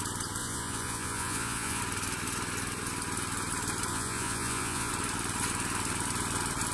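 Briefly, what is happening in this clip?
Mini power weeder's small engine running steadily under load as its rotary tines till dry soil.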